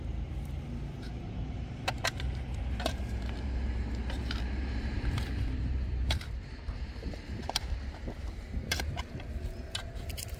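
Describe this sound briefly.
A motor vehicle's engine running steadily at low speed.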